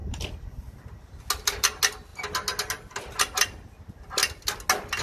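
Hand-operated cable come-along (ratchet winch puller) being pumped: its ratchet pawl clicks in three quick runs as the handle is worked, reeling in the cable that pulls a zero-turn mower up onto a trailer.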